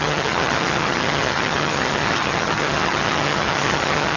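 A steady, even rushing noise with no distinct events, like running water or wind.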